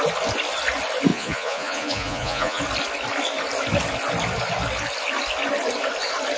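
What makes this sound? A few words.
water channel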